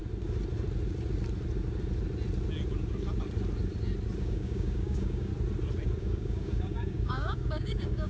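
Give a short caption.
Loud, steady low rumble on the open deck of a passenger ferry, with passengers chatting in the background.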